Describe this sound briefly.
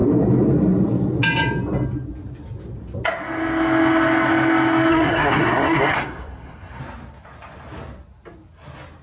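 Electric hoist motor running as it lifts a heavy lathe faceplate: a steady motor whine that cuts off suddenly.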